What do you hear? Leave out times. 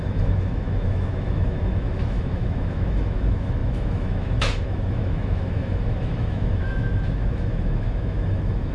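Vintage electric train running slowly along an underground platform, heard from inside the driver's cab: a steady low rumble of motors and wheels on the rails, with a few short sharp clicks scattered through it.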